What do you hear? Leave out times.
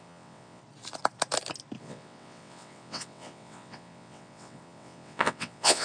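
Dry seed mix pouring and rattling into ceramic bowls.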